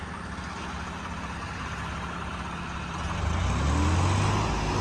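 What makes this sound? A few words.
tractor engine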